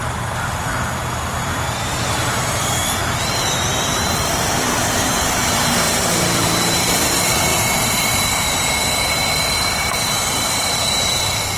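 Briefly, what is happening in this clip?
Esky Honeybee CP2 electric RC helicopter in flight.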